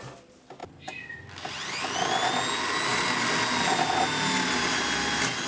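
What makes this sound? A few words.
electric drill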